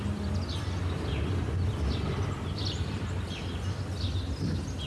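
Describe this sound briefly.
Small birds chirping and twittering in quick, scattered high calls, over a steady low background rumble.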